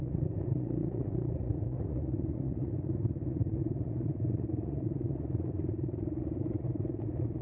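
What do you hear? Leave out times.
Motorcycle engine running steadily at low speed, heard close up from the rider's own bike as it rolls along a rough dirt lane.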